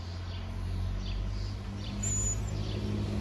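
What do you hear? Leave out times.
A short sharp hiss as the valve on the vacuum coolant refill tool is opened.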